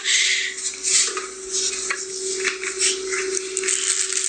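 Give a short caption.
A plastic baby activity toy clattering and rattling on a wooden floor as it is pushed and handled, in many short clicks and knocks, with a steady tone underneath.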